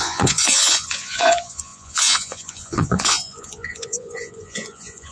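Metal clinks and clatter of a wire grill rack being handled and set down over a wood fire, with several sharp knocks and a scrape in the first three seconds or so, then quieter.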